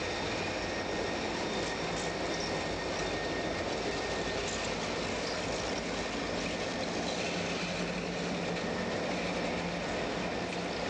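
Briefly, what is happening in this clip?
EMD diesel-electric freight locomotives passing under power, their engines running together over the rumble of steel wheels on rail as the freight cars follow.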